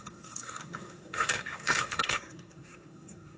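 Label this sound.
plastic parts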